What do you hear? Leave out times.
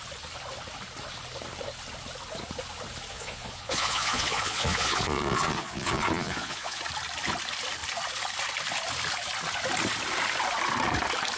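Water poured from a plastic dipper splashing into a plastic basin of dishes as they are rinsed.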